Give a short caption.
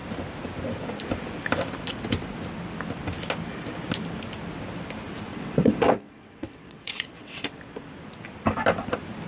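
Handling noises: small clicks and light rattles of hands working with a candle and small rhinestones.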